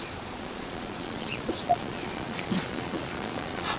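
A few faint, short calls from farm birds, scattered through a quiet outdoor background, with one slightly louder call about two seconds in.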